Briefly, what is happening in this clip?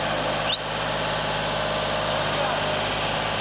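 Ingersoll Rand DD-32 tandem-drum roller's engine running steadily as the roller drives slowly.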